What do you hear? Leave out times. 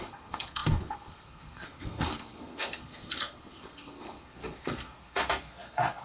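Clicks and knocks from die-cast model cars being handled and set down.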